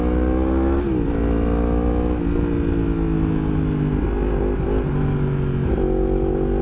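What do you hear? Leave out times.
2019 Yamaha MT-10's CP4 crossplane inline-four, with its uneven firing order, running through an Akrapovic exhaust while the bike is ridden.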